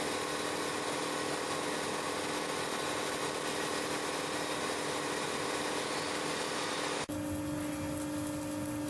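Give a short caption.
Steady industrial machine noise from an automatic light-pole welding machine running, a constant hum under an even hiss.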